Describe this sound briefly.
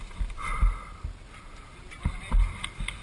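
Wind rumble and handling knocks on a helmet-mounted action camera's microphone: a low rumble with several dull thumps.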